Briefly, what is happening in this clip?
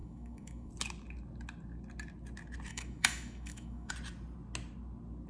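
Eggs being cracked by hand and their shells pulled apart and set down: a scattered run of small sharp clicks and taps.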